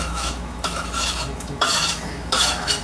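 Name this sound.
saucepan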